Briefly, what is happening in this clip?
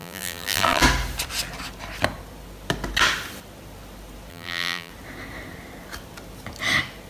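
Hands handling an opened iPhone box and the film-wrapped phone in its tray: a few sharp clicks and knocks.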